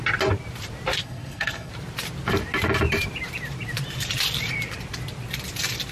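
Dry, papery onion skin crackling and rustling in irregular clicks as it is peeled off by hand, with one sharper click about half a second in.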